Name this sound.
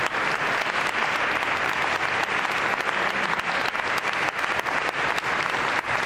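applause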